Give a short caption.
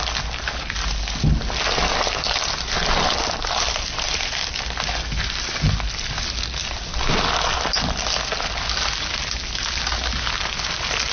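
Hands squeezing and stretching crunchy slime packed with foam beads, giving a steady stream of fine crackles and small pops, a few of them louder and sharper.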